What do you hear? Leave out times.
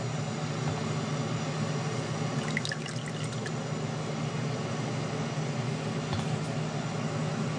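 Stick (immersion) blender mixing cold-process soap oils and lye solution toward trace. It runs in spells.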